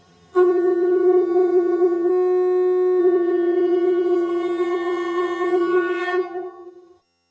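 Conch shell (shankha) blown in one long, steady note that starts suddenly about half a second in, wavers slightly near the end and fades out.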